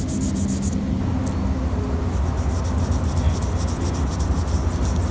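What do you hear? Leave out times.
Cloth wipe damp with acetone rubbing back and forth over a bare Apple Watch Series 5 display, a faint quick scrubbing in two spells, cleaning off leftover adhesive and streaks from the removed glass. A low steady hum runs underneath.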